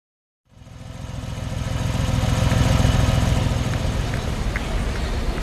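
Car engine running, starting out of silence about a second in and growing louder, then easing slightly.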